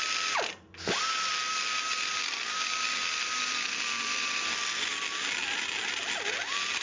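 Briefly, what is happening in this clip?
Die grinder spinning a small burr against the aluminum exhaust port of a small-block Chevy cylinder head, porting around the valve guide.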